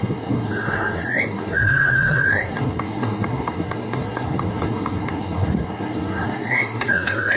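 Indian ringneck parakeet whistling: a rising glide, then a held note that flicks upward at its end, followed by a quick run of clicks about four a second, and the same whistled pair again near the end.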